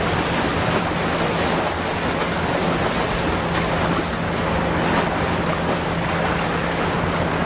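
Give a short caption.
Steady low machinery hum of the helicopter destroyer JS Izumo passing close by, under a constant hiss of wind and water.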